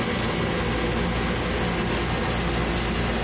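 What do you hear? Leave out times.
Aquarium pump running: a steady low hum under an even hiss.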